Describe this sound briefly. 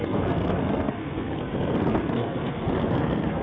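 Strong wind buffeting the microphone, with a faint steady whine underneath.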